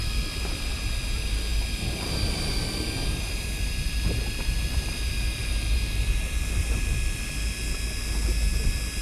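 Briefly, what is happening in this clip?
Daiwa Seaborg 200J electric fishing reel's motor whining steadily as it winds in line. Its pitch steps down a few times, over a constant low rumble.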